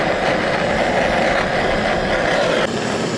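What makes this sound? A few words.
blowtorch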